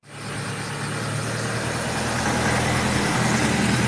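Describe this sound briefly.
A faint steady hiss.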